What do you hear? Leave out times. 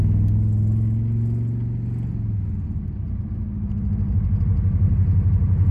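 1976 Chevrolet Camaro's cammed engine heard from inside the cabin while driving: a low purr that rises and falls with the throttle.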